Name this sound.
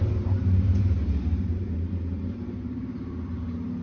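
motorcycle engine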